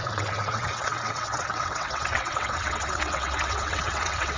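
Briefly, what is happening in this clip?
Rice cooking at a rolling boil in spiced fish stock in a steel pot.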